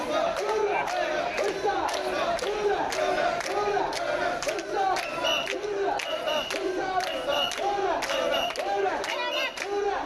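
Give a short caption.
Mikoshi carriers shouting a rhythmic festival chant in unison as they bear a portable shrine.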